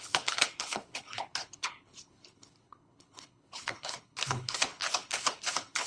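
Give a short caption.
A deck of tarot cards being shuffled by hand: fast runs of crisp card flicks and riffling clicks.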